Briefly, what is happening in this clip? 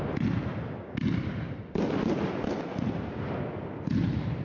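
Fireworks firing in rapid succession: a dense, continuous run of bangs and crackling.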